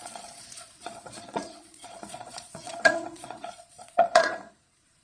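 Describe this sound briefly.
Wooden slotted spatula stirring and scraping onions and spice powders around a nonstick kadai, with a few sharp knocks against the pan.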